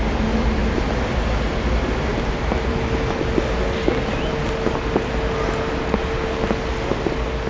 A departing and leaving train at the train station
Schwäbisch Gmünd, Germany, May 2014